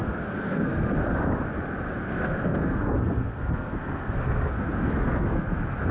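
Whitewater rapids of a river in high flow, rushing and churning loudly around a kayak, heard close up and muffled, with water buffeting the microphone.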